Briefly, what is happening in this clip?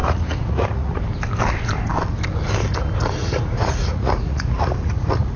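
A person chewing crunchy food close to the microphone.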